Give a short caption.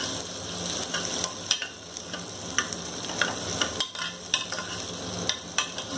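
Sliced onions and green chillies sizzling in hot oil in an aluminium pressure cooker, sautéing, while a steel ladle stirs them, scraping and clicking against the bottom of the pot.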